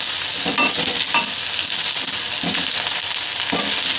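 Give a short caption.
Oil sizzling steadily as slices of raw banana (vazhaikkai) and potato deep-fry in a pan.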